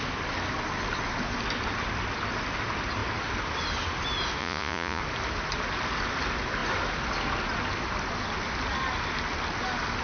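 Shallow river current rushing steadily over a rippled, rocky stretch, with a few brief high chirps about half a second and four seconds in.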